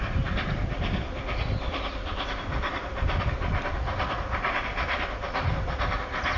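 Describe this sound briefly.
Ol49 class steam locomotive working hard as it pulls a train away from a stop: a rapid, even beat of exhaust chuffs over rumbling wheels. The beats grow louder as it draws closer.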